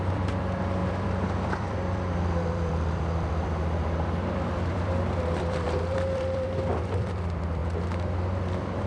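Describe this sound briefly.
Bulldozer's diesel engine running steadily, with a wavering higher tone over the low hum and a few short knocks scattered through it.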